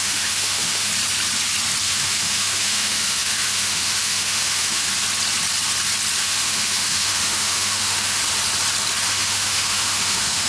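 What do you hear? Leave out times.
Steady pattering and trickling of water, over a low steady hum.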